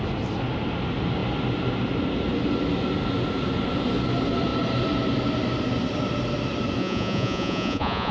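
Electric passenger train running along an underground station platform: a loud, steady rumble of wheels on rail with a steady high whine over it. About eight seconds in the sound changes abruptly to a duller rumble as another train approaches.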